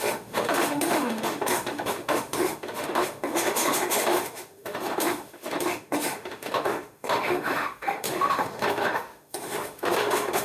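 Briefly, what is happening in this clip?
Metal ladle scraping and stirring a thick mashed green-pea filling in a metal kadai, in quick, irregular strokes with a few short pauses, as the kachori stuffing is roasted.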